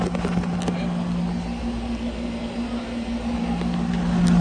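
Delfield under-counter refrigerator's condensing unit running at start-up on a newly fitted start kit: a steady electrical hum that fades for a moment about two seconds in and then comes back stronger. A few light handling knocks come early on.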